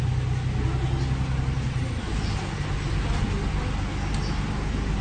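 A bus's engine and tyre noise heard from inside the cabin: a steady low drone whose engine note changes about one and a half seconds in.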